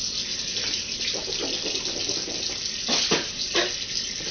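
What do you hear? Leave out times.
Bathroom sink tap running steadily, with scattered small knocks and clinks at the basin.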